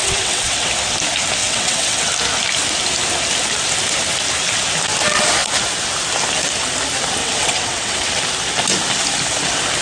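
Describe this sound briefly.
Spinach pakoras deep-frying in hot oil: a steady sizzle full of small crackles.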